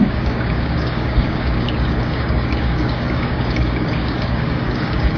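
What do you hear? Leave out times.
Aquarium filter water trickling steadily, over a low steady hum.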